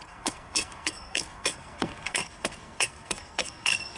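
A small axe chopping down along a split stick of dead wood, peeling away its wet outer layer to reach the dry wood inside. Quick, sharp strikes come about three a second, around a dozen in all.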